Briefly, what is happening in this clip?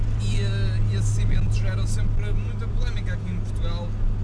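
A man talking over the steady low drone of a Nissan 100NX's engine and road noise, heard from inside the cabin while the car cruises.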